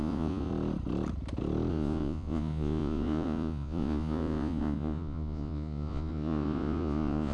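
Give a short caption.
Dirt bike engine running hard, its revs rising and falling as the rider works the throttle along the trail. Scattered clatters and knocks come from the bike over bumps.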